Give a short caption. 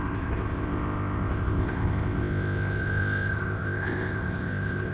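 Motorcycle engine heard from the rider's seat while riding.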